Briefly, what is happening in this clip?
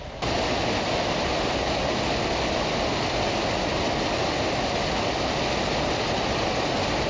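Small mountain stream pouring down a rocky cascade.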